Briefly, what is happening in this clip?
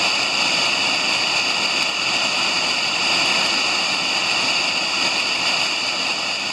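Water pouring over a small concrete weir into a pool.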